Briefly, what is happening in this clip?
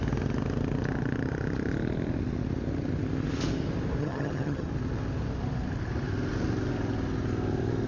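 Yamaha Ténéré 700's parallel-twin engine running under way, its pitch rising and falling again and again with the throttle, over a steady rush of wind and road noise.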